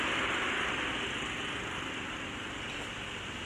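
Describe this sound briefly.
Street traffic noise with vehicles passing.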